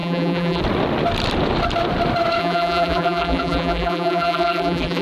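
Bicycle rolling fast over a rough dirt trail: steady rattle and wind rush, with a thin steady squeal lasting about three seconds in the middle.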